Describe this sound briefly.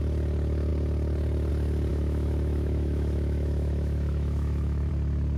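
UTV engine running steadily at speed, a constant low drone, with a broad rushing noise of travel over the lake ice.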